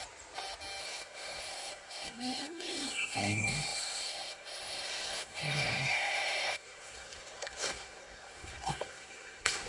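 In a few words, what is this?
electrofishing inverter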